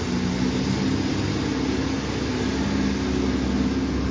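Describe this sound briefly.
Diesel railcar train idling at the platform with a deep steady hum.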